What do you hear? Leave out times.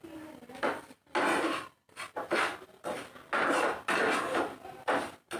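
A spoon scraping and stirring semolina roasting in a pan, in about a dozen quick, irregular strokes. The suji is at the browning stage, being roasted before milk goes in.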